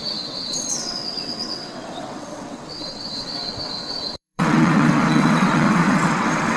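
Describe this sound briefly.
Small birds singing in short repeated trills and quick sweeps over a steady rushing background noise.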